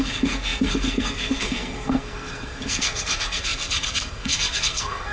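Knife blade scraping and shaving a jackfruit-wood lure body: a run of light knocks and scrapes, about three a second, for the first two seconds, then two longer rasping strokes from about three seconds in.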